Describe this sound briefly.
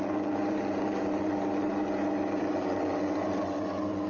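Vehicle-mounted twin-barrel thermal fogging machine running while it fogs: a loud, steady, even-pitched mechanical drone.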